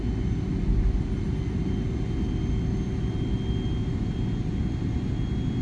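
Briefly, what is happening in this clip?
Airliner cabin noise while taxiing.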